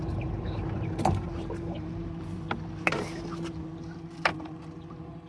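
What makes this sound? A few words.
boat motor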